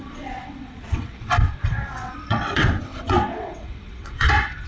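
Metal cookware clattering: a spoon and chicken pieces knocking against a steel bowl and an aluminium pot, four short knocks with a brief ring, the loudest near the end.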